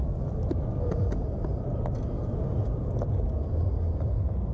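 Steady low rumble of wind buffeting an action camera's microphone, with a few faint clicks.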